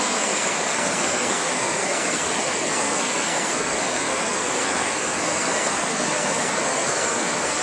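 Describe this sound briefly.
Stream water rushing steadily, a constant unbroken sound of flowing water.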